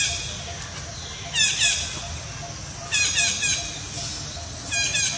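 High-pitched animal chirps come in quick clusters of two to four, one cluster about every second and a half, over a steady low background rumble.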